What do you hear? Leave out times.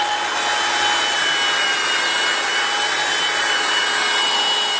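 Electric orbital sander with a dust-extraction hose running steadily on oak, a high motor whine over the sanding noise.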